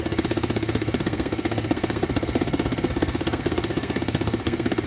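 Bashan 200cc ATV's single-cylinder engine idling steadily with a rapid, even pulse.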